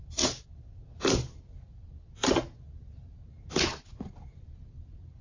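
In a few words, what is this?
slime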